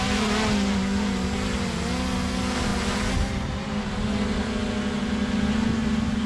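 DJI Mini 3 drone's four propellers and brushless motors, spun up to lift off and then hovering close by with a steady buzzing whine whose pitch wavers slightly as it holds position. The drone is running normally again after being dried out from a swamp dunking.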